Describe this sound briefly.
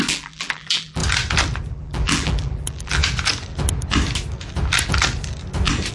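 Plastic toy guns clicking, knocking and rattling against each other as they are handled and picked over in a box, with rustling.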